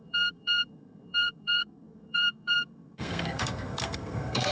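Hibernation life-function monitor beeping: one short high beep, then three pairs of beeps about a second apart. Then, about three seconds in, a steady hiss with a few sharp clicks as keys are pressed on a chess computer.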